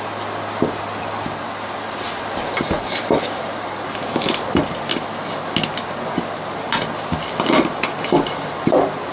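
Kitchen items being handled: a dozen or so light, irregular taps and knocks, coming closer together in the second half, with the loudest knock near the end.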